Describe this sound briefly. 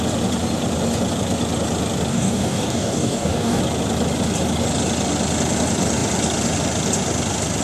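Tractor-mounted Satnam mini combine harvester running steadily as it cuts mustard: a loud, dense, unbroken machine noise from the tractor engine and the harvester's working parts.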